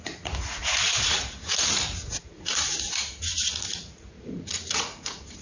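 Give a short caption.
Baking parchment paper rustling and crinkling in short, faint bursts as it is handled and pressed into a frying pan.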